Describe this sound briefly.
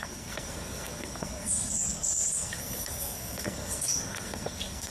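Forest ambience: a steady high-pitched insect drone.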